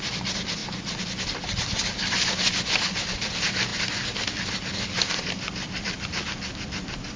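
Wax crayon scratching on paper in quick, repeated back-and-forth strokes as a picture is drawn.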